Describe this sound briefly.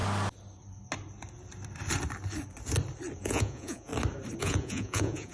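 A knife scoring a baked semolina cake in a metal loaf tin.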